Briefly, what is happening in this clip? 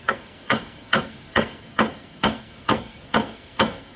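Hammer driving nails into wood.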